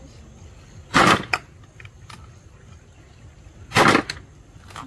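Two loud, sharp knocks about three seconds apart, the first followed quickly by a lighter one.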